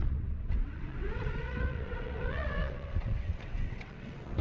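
Wind buffeting a helmet-mounted action camera's microphone as a mountain bike rolls down a wooden ramp and takes off into a backflip, with tyre rumble underneath. A drawn-out rising tone sounds about one and a half seconds in, and a couple of sharp clicks come near the end.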